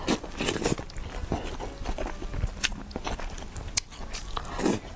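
Close-miked biting and chewing of a broth-soaked fried egg, with irregular wet clicks and mouth smacks.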